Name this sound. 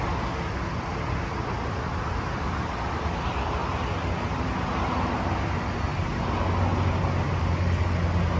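train horn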